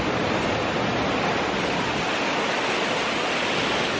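Loud, steady rushing of falling water from a waterfall.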